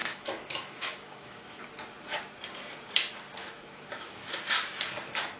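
Small plastic building bricks clicking and tapping as they are handled and pressed together on a wooden table: scattered, irregular clicks, a little louder about half a second and three seconds in.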